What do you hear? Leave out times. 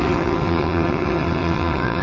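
Steady, many-toned drone of Balinese kite hummers (guangan) humming in the wind.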